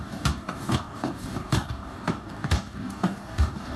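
A steady series of sharp thuds, about two a second.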